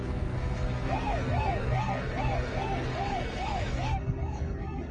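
Police car siren switched on, wailing up and down in quick, even sweeps about twice a second, starting about a second in. A steady hiss runs under it until about four seconds in.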